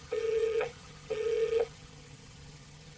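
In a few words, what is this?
busy tone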